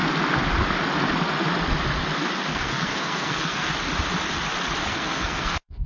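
Shallow, rocky mountain stream flowing over stones, a steady rush of water that cuts off abruptly about five and a half seconds in.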